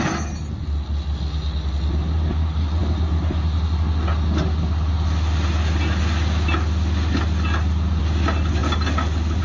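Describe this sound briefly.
Diesel engine of a truck-mounted DTH borewell drilling rig running steadily.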